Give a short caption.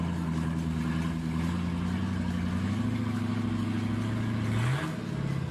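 The Jeep CJ's LS LQ9 6.0-litre V8 works under load as the 49-inch-tyred crawler climbs a rock face. The engine holds a steady mid rev.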